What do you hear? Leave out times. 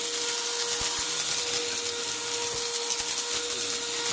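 Upright bagless vacuum cleaner running on carpet: a steady motor whine under a strong airy hiss, with scattered crackles and clicks of grit and debris crunching up through the nozzle.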